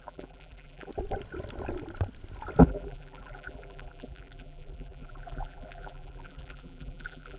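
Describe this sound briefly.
Muffled underwater sound of a snorkeler moving through the water, with a few sharp knocks and thumps.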